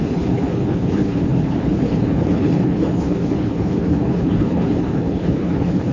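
Steady cabin drone of an Airbus A320-216 in flight, heard inside the cabin at a window seat beside the wing: its CFM56-5B jet engines and the airflow, with a low, even hum holding a couple of steady tones.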